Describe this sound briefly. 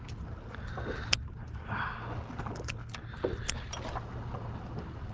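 Scattered clicks, snips and cracks of scissors cutting a live crab's shell for tautog bait, over a steady low hum.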